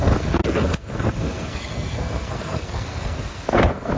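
Wind buffeting the microphone: a loud, uneven low rumble that swells and falls in gusts. It briefly drops out just over half a second in.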